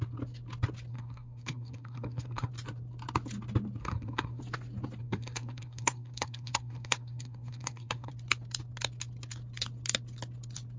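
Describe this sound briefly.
LEGO pieces clicking and tapping as plastic bricks, plates and wheels are pressed together and picked from a loose pile on a hard table: many small, irregular clicks over a steady low hum.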